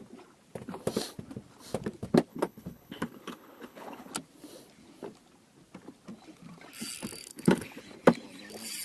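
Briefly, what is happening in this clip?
Irregular knocks, clicks and clatter of gear being handled aboard a small fishing boat.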